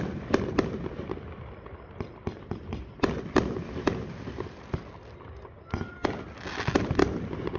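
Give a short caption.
Aerial fireworks shells going off in a string of sharp bangs, some in quick clusters, with several longer rushing, crackling swells between them.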